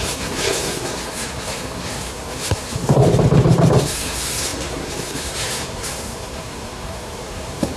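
Cardboard box handled on a wooden floor: soft rustling, a sharp click a little under two and a half seconds in, then about a second of loud, fast juddering scrape as the box is slid across the wood. A lighter knock comes near the end.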